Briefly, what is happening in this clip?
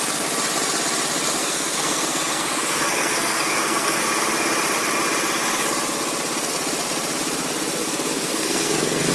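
Honda GX200-clone single-cylinder go-kart engine with an F200 exhaust pipe, running steadily at idle.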